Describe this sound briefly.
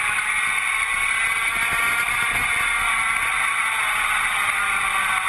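Rotax Max 125cc two-stroke kart engine at racing revs, heard close up on board the kart. Its pitch dips and climbs again a few times as the kart slows for corners and accelerates out of them.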